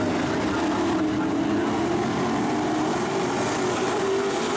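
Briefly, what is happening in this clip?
A pack of dirt-track race trucks running hard around the oval, the engines a steady, loud drone whose pitch rises and falls as the field goes around.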